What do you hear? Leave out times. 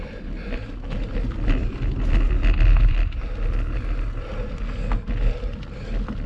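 Mountain bike riding along a dirt singletrack trail: wind rushing over the microphone, tyres rolling over dirt and leaves, and frequent clicks and rattles as the bike jolts over the uneven ground.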